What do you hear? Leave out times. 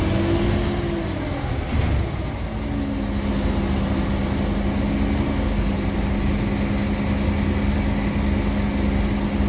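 Scania K310UA articulated bus's diesel engine, heard from inside the cabin. It falls in pitch as the bus slows to a stop.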